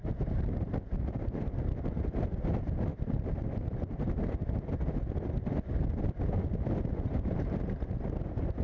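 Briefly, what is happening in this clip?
Heavy wind buffeting on an exposed, bonnet-mounted microphone as a 1979 Land Rover Series 3 109" drives along the road, with the truck's engine and road noise underneath. The rumble is steady and fluttering, with no let-up.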